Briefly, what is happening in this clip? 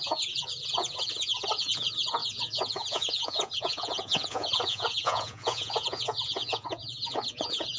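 A brood of chicks peeping continuously, many high, short calls overlapping with no break, over many soft ticks from beaks pecking at the litter.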